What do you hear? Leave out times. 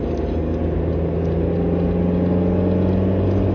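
Diesel vehicle's engine running while driving, heard from inside the cabin.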